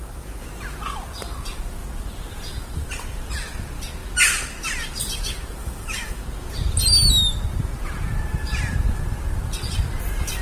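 Birds calling: a run of short sharp calls and downward-sliding notes, with a few high chirps about seven seconds in, over a low rumble that grows louder from about seven seconds on.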